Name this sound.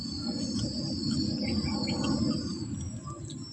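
crow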